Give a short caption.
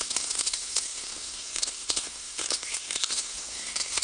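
Cotton ribbon being handled while wrapping a sword handle: scattered small clicks, scratches and rustles as the cord is tucked and threaded.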